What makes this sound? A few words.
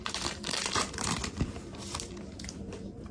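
foil wrapper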